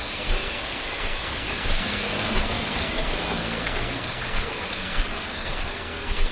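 Water flowing steadily in a narrow open channel, with footsteps on packed snow about every two-thirds of a second.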